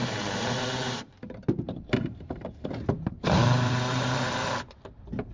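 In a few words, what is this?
cordless drill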